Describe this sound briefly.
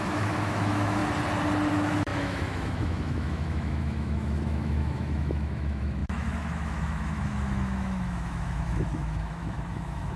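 Fiat 160-90 Turbo DT tractors' six-cylinder turbo diesel engines running steadily under load while pulling reversible ploughs.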